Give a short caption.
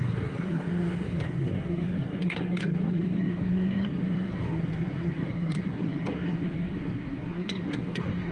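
Irregular metallic clinks and taps of a hand tool working on the wiring and fittings in a car's engine bay, over a steady low hum.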